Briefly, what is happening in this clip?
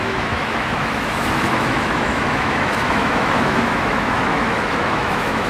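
A car driving past on the street.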